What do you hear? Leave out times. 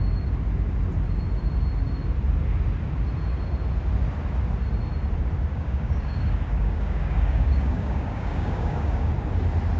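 A moving car's steady low rumble, with a dull noise haze and no distinct events.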